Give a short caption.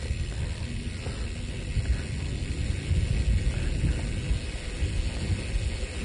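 Bicycle freewheel ratchet clicking steadily as the rider coasts, over a low rumble of wind and tyres on the road.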